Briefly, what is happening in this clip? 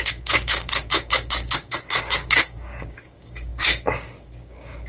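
A ceramic striker scraping down a small ferrocerium rod over and over in short, sharp strokes. It starts irregular.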